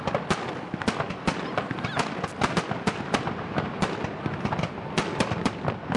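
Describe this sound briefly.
Fireworks display: aerial shells bursting in quick, overlapping bangs over a continuous rumble.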